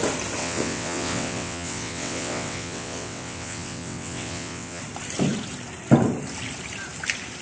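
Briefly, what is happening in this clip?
Swimming-pool water trickling and lapping steadily over an overflow edge into a pebble-filled gutter.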